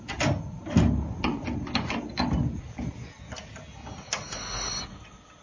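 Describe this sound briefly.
Handling noise from a phone microphone rubbing and knocking against a hoodie.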